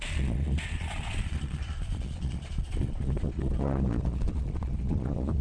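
Hoofbeats of a Paso Fino stallion running circles on the soft dirt of a round pen, over a heavy, uneven low rumble.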